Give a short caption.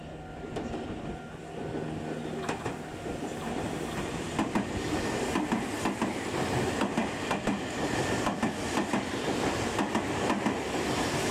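Red-and-white Meitetsu electric train passing through the station at speed, its wheels clattering over the rail joints in a rapid run of clicks.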